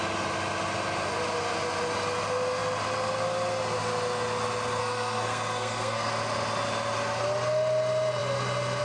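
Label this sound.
digger truck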